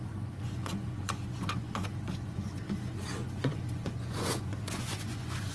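Light clicks and taps of a small plastic bottle being handled and capped over a wooden desk, with a brief soft rustle about four and a half seconds in, over a steady low hum.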